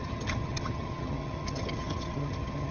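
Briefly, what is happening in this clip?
Scattered sharp little clicks and crackles of a husky's teeth mouthing a cardboard soap box, over a steady low background hum.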